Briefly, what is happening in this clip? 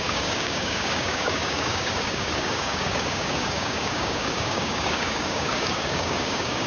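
Shallow mountain stream rushing over rocks, with water pouring from a wooden trough and splashing onto stones.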